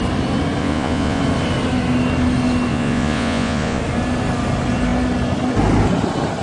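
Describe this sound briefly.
Long-reach excavator's diesel engine running steadily as it digs mud, with a fainter high whine that rises and falls as the boom works.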